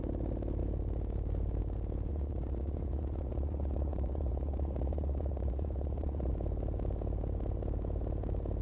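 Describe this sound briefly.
A pair of 12-inch Orion HCCA12.2 subwoofers playing a steady, deep bass drone with buzzy overtones while running in free air at large cone excursion.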